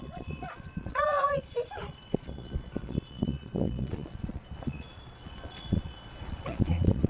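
Light, chime-like ringing tones at several scattered high pitches, over low rumbling and thumps. About half a second in, a short, high, wavering whimper, from a four-week-old Siberian husky puppy.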